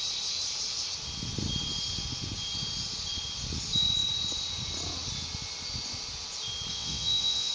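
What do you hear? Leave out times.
A Japanese wind chime (fūrin) rings now and then in short, clear, high single notes at a few different pitches, over a steady, dense chorus of insects.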